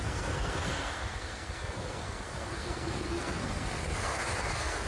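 Sea surf washing in, swelling about a second in and again around four to five seconds in, over a steady rumble of wind on the microphone.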